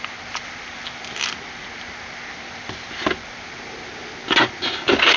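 Handling noises in a hard plastic carrying case: a few light clicks, then a cluster of louder knocks and rattles near the end as the cartridge punch is lifted out of its moulded slot.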